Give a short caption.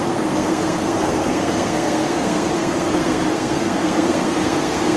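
Steady running noise of a moving vehicle, with a low hum.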